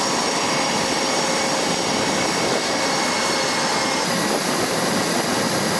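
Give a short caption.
F/A-18 Super Hornet jet engines, twin General Electric F414 turbofans, running on a carrier flight deck: a loud, steady rush with high turbine whines whose pitch shifts a few times.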